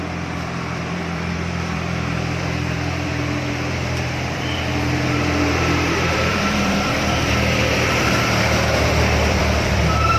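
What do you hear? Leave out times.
Mahindra Bolero pickup's diesel engine idling, a low steady hum that grows slowly louder.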